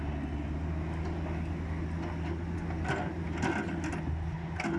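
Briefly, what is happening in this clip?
Kubota KX161-3 mini excavator's diesel engine running steadily under hydraulic load as the boom and arm are worked, its note dipping briefly a few times.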